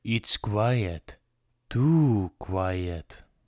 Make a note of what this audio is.
Speech > Solo speech
It’s quiet… too quiet
calm, human, male, quiet